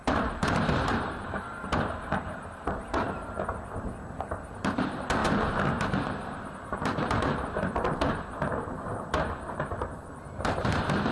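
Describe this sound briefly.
Fireworks salute: shells bursting overhead in rapid volleys of bangs over a dense crackle and rumble.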